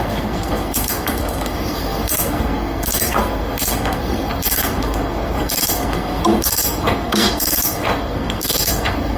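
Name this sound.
ratchet wrench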